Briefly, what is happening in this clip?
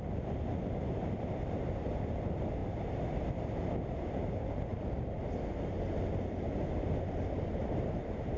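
Steady wind rush on the microphone from a BMW F800GS motorcycle riding at speed, with the bike's engine running underneath.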